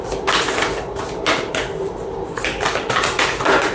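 A deck of oracle cards being shuffled by hand: a run of irregular soft card slaps and flicks in small clusters, with a short pause in the middle.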